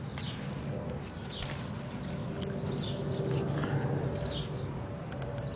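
A bird chirping repeatedly in the background, short high notes sliding downward about once or twice a second, over a steady low hum.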